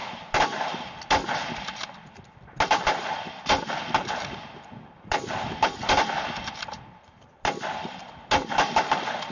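Centrefire rifle fire from several rifles on a firing line: many sharp shots at uneven intervals, some in quick runs of two or three, each with a short echo.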